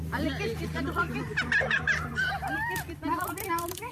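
Several children shouting and squealing at play, with a burst of high-pitched shrieks halfway through.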